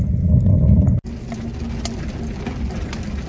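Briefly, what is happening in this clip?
Low, steady rumble of strong wind buffeting a tent, with scattered light clicks and ticks.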